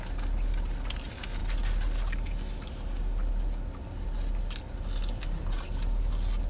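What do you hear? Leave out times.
Close-up chewing and crunching of fried chicken fingers, with scattered sharp clicks of biting and mouth noise, over a steady low rumble inside a car cabin.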